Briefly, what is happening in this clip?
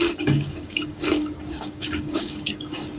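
Close-miked eating by hand: wet chewing and mouth sounds with many short, sharp clicks, along with fingers squishing rice and dal together. A faint steady hum runs underneath.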